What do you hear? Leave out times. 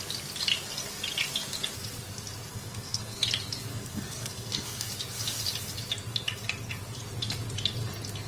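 Chicken koftas frying in shallow oil in a nonstick pan: a steady sizzle with many small crackles and pops.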